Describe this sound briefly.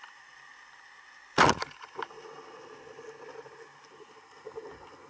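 Band-powered speargun fired underwater.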